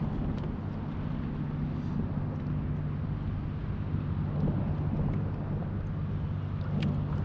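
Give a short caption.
Steady low engine hum, as from a motor running.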